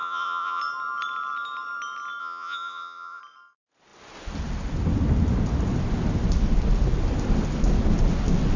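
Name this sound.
rain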